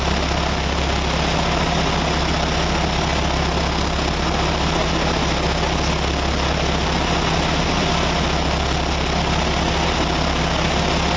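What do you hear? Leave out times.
Diamond HK36 Super Dimona's piston engine and propeller running steadily, an even drone with no change in pitch.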